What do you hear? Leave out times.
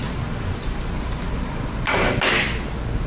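Light clicks and taps from handling a 3D-printed plastic model and a pair of pliers on a table.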